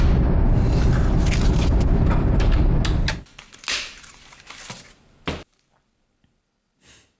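A low rumbling noise with scattered clicks that cuts away about three and a half seconds in, followed by a few short cardboard sounds as a box flap is opened, the first of them the loudest, and then near silence.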